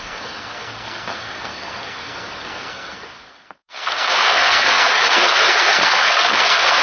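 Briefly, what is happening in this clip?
A small forest stream running over rocks.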